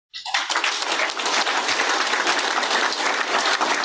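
Audience applauding, starting suddenly about half a second in and keeping up steadily.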